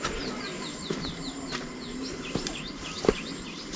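A small bird chirping a quick series of short falling notes, over footsteps on a stone path as a few soft knocks, the loudest about three seconds in.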